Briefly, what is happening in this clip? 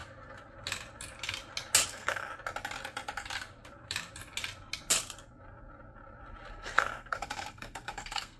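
Glass marbles clicking and clattering as they roll and drop through a plastic marble run.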